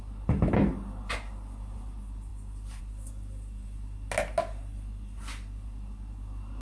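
Plastic mixing bowls and a metal mesh sieve being set down and arranged on a cloth-covered counter: a dull thud about half a second in, then two quick sharp clicks past the middle, over a steady low hum.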